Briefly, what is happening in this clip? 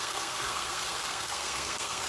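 Sundae and vegetable stir-fry sizzling steadily in a wok.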